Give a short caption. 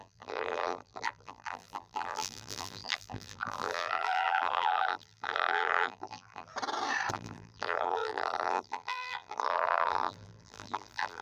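Aseel chickens clucking and calling over and over.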